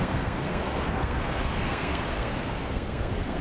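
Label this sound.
ocean surf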